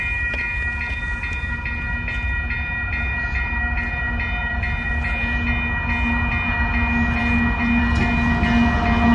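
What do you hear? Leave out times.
Level-crossing warning bell ringing steadily. A Canadian Pacific diesel freight locomotive approaches.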